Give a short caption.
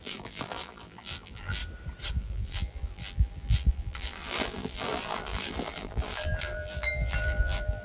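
A grooming tool scratches in repeated strokes through a dog's shedding coat over a low rumble.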